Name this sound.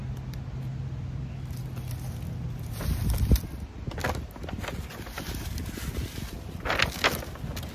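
paper bag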